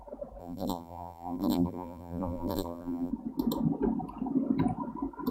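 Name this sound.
computer mouse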